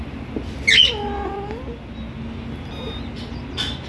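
A kitten's sharp, high cry about a second in, running straight into a short mew that dips and then rises in pitch, made during rough play-fighting with another kitten.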